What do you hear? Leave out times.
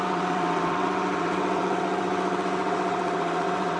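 Charter fishing boat's engine running steadily on a constant note, with a few fixed tones over a continuous hum.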